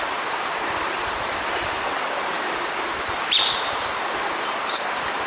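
Outdoor ambience: a steady rushing noise, like a stream or wind in trees, with three short, high bird calls, the first a quick downward chirp a little past halfway and the others near the end.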